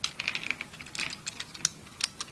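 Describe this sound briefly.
Small plastic Lego pieces clicking and clattering as they are handled and fitted together on a Lego train motor: an irregular run of small clicks.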